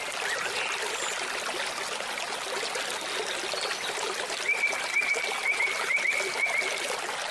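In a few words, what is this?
chirping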